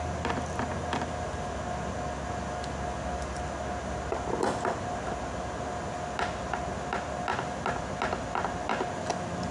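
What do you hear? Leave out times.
Small screwdrivers driving screws back into the bottom case of a Panasonic Toughbook CF-29 laptop: irregular light clicks and taps of the driver tips, screws and tools against the case, over a steady faint hum.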